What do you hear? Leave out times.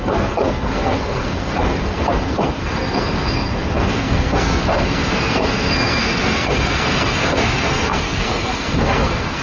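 Ride noise inside a vintage passenger coach in motion.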